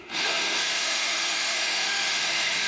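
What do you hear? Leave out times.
Drill press running with its bit cutting into a metal plate, in two long runs.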